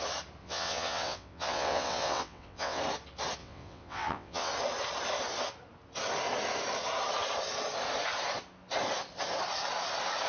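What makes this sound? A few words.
aerosol spray can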